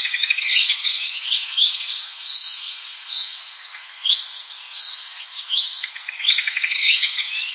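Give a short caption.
Songbirds singing.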